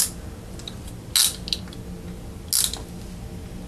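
Wera 8001A Zyklop Mini 1 bit ratchet clicking in three short bursts, about a second and a half apart, its pawl ticking as the head is worked by hand.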